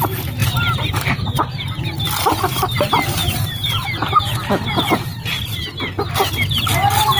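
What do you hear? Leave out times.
A flock of free-range chickens clucking and calling while foraging, with many short high chirps and scattered sharp clicks.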